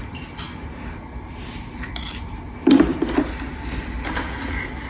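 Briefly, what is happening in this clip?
A small metal baking pan and the plastic pusher tool knocking and scraping against the plastic slot of an Easy-Bake toy oven as the pan is pushed in: a scatter of faint clicks and knocks.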